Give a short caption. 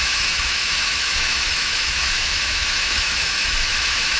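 Waterfall rushing close by: a steady hiss of falling water and spray.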